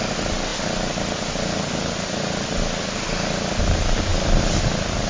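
Domestic cat purring loudly and steadily, a continuous low rumble that swells a little about three and a half seconds in.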